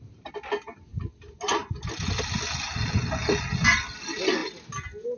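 Manual chain hoist worked to lift a stack of speaker cabinets: the steel chain rattles and the ratchet clicks. A few scattered clinks come first, then a steady run of rattling for about three seconds from about one and a half seconds in.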